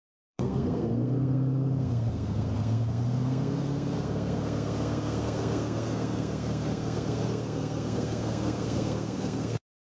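Ski boat's engine running under load while towing a water skier, with water rushing along the hull. The engine pitch dips about two seconds in, then climbs back and holds steady. The sound cuts in and out abruptly.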